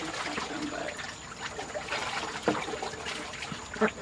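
Chickens and ducks feeding in a coop: a dense patter of quick pecking and dabbling clicks, with a few short low calls and a couple of sharper knocks, one a little over halfway and one near the end.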